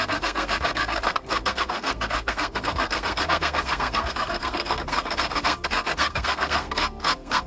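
Quick back-and-forth rasping strokes of a small piece of spice being grated on the fine holes of a stainless steel box grater.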